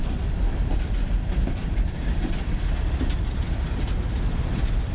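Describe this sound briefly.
Empty coal hopper cars of a CSX freight train rolling past close by: a loud, steady rumble of steel wheels on rail with frequent short clacks and rattles.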